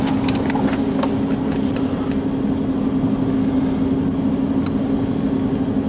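Steady low hum inside a parked police patrol car, with a few scattered faint ticks.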